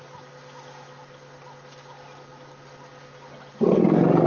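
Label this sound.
elephant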